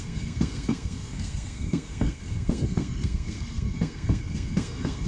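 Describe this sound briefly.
Freight train of bogie hopper wagons rolling past: a steady low rumble with a rapid, continuous clatter of wheels over the rail joints.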